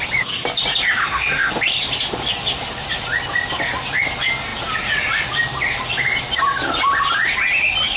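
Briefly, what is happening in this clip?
Wild birds chirping and calling in a busy chorus of short whistled notes and quick rising and falling glides.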